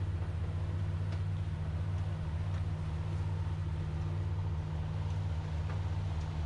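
The engines of the Flying Cat 6 high-speed ferry running at idle while it lies at the quay: a steady low engine drone, with water churning at the stern.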